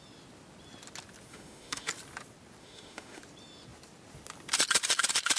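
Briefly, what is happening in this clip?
Robinson Armament XCR rifle being handled and function-checked after being buried in sand.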